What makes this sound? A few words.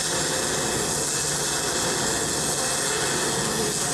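welding arc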